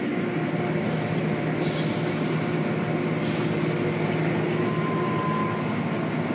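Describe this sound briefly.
Automatic car wash machinery running: a steady rumble and hiss of motors, pumps and spraying water, with a thin whine that comes and goes and a few short bursts of hiss.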